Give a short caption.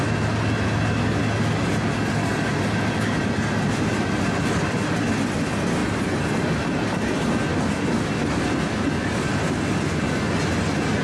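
Diesel freight locomotive's air horn sounding for the grade crossing.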